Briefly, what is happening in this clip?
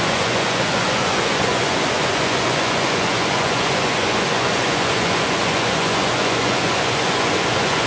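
Two-tier waterfall pouring over rock ledges into a pool: a steady, unbroken rush of falling water.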